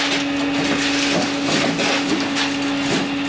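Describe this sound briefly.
Wet concrete being raked and spread with hand tools: repeated scrapes and knocks over a steady machine hum.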